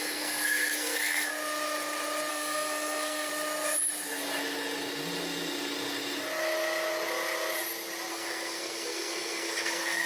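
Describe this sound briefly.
Metal lathe turning a steel bar under a cutting tool. It runs with a steady whine and cutting noise that steps in pitch a couple of times.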